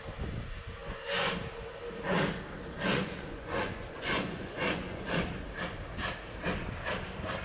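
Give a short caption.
Steam locomotive pulling away.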